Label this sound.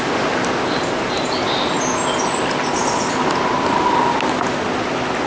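footsteps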